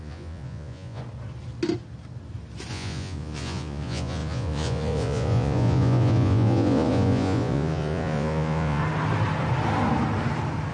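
A motor vehicle engine passing close by, building over a few seconds and then easing off. Near the start, a metal ladle knocks twice on the rim of an aluminium cooking pot.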